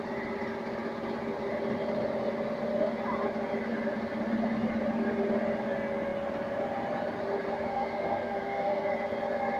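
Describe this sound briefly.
Tailings dewatering vibrating screen and its two vibration motors running: a steady machine hum with several held tones over a rushing noise.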